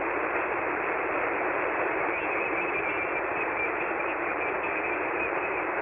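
Steady hiss of static from a ham radio receiver tuned to single-sideband on the 40-metre band, heard through the narrow voice filter with no station transmitting on the frequency.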